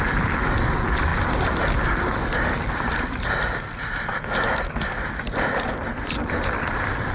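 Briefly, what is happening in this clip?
Mountain bike riding fast down a dirt trail: tyres rolling over dirt and the bike rattling over bumps, under steady wind rush on the microphone.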